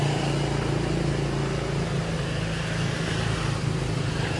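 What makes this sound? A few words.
engine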